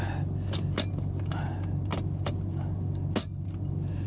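Sharp clicks and knocks of a camera mount being handled against the truck cab's overhead locker, about six in all, the loudest about three and a half seconds in, over a steady low hum.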